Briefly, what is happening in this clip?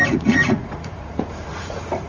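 Hands fitting a drill bit into the spindle of a Roland SRM-20 desktop milling machine.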